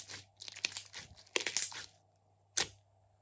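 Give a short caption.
Glossy slime being stretched, pulled apart and squeezed by hand, giving sharp pops and clicks in irregular clusters as it tears and its air pockets break, over a faint steady hum.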